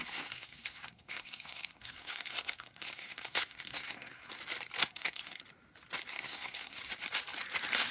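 Paper craft pieces and thin wrapping handled by hand, crinkling and rustling in irregular short bursts, the sharpest crackle about three seconds in.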